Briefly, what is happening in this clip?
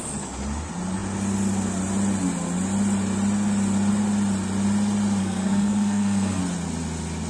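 Caterpillar 950H wheel loader's diesel engine running and revving up and down as the machine works.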